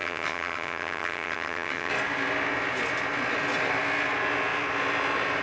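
Steady mechanical drone of running machinery, with several steady tones through it and a few faint clicks.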